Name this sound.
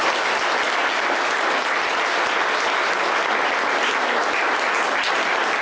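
applause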